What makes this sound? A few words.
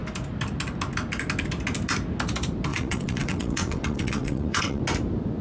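keyboard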